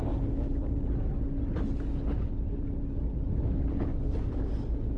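Fishing boat's engine humming steadily under strong wind buffeting the microphone, with a few light clicks about two and four seconds in.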